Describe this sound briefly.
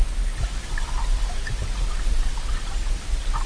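Underwater sound picked up by a submerged camera: a steady low rumble of water moving against the housing, with faint scattered ticks and pops.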